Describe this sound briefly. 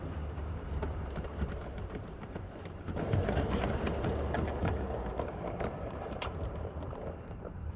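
7mm-scale model train rolling along its track over a steady low hum.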